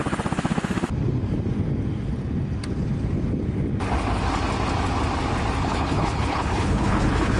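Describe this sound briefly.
Kamov Ka-52 Alligator attack helicopter running, its coaxial rotors and turbine engines making a steady loud noise.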